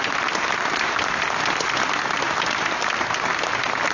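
Audience applauding: dense, steady clapping that fills the hall.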